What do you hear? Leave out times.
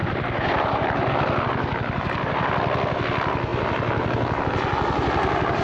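Bell UH-1H Huey helicopter flying, its two-bladed main rotor beating in a fast, even rhythm over the steady sound of its Lycoming T53 turbine engine.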